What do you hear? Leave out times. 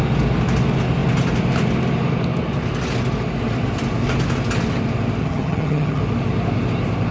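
Cabin sound of a Volvo B9R coach cruising at speed.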